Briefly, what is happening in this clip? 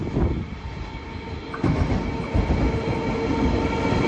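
Taiwan Railways E236 electric locomotive and its painted passenger carriages passing close through a station.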